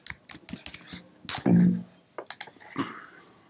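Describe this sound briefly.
Typing on a computer keyboard in short bursts of quick keystrokes, with mouse clicks in between.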